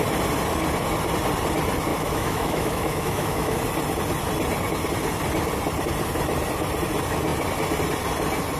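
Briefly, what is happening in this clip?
A train of ICF passenger coaches and a parcel van running past at speed: a steady rumble with the clatter of wheels on the rails.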